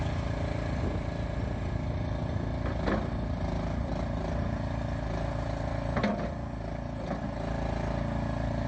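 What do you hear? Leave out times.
Engine of a stand-on wheeled mini skid steer running steadily while the machine drives and works its loader arms.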